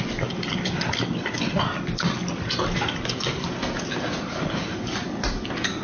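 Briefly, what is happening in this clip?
Cutlery clinking and tapping on plates during eating: scattered light clicks with a few sharper ones, fairly faint.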